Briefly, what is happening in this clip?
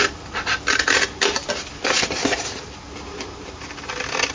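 Scissors snipping through cardstock in several runs of short, crisp cuts.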